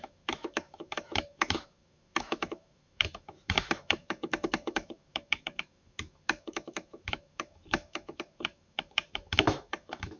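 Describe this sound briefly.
Typing on a 60% mechanical keyboard with lubed switches: quick runs of keystrokes broken by short pauses, with a few louder, deeper strokes.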